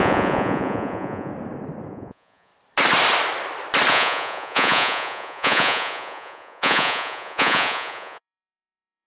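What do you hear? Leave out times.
Mossberg 930 SPX 12-gauge semi-automatic shotgun firing 2¾-inch slugs.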